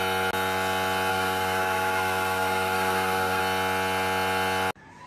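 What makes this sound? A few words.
electric motor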